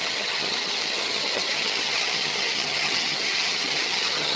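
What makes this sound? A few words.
waterfall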